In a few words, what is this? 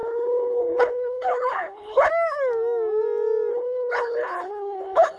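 dog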